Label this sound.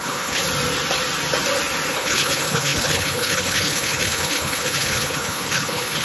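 water tap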